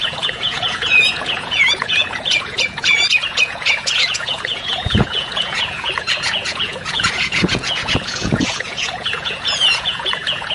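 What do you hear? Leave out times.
Cucak jenggot (grey-cheeked bulbul) calling without a break, in fast runs of short, repeated chattering notes.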